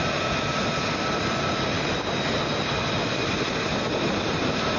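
F-35B Lightning II's Pratt & Whitney F135 turbofan running at ground idle: a steady rush of jet noise with high, even whining tones.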